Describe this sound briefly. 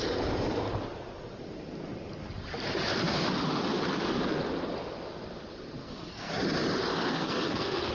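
Small sea waves breaking on a sandy shore and washing up around the feet.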